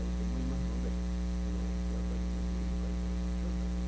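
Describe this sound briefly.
Steady electrical mains hum with a buzz from a faulty recording setup.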